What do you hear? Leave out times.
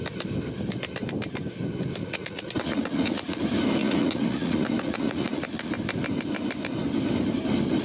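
Hand hammer striking a red-hot 5160 high-carbon steel knife blank on an anvil, forging the blade: a quick, steady run of metallic blows. Underneath is a steady low rushing noise.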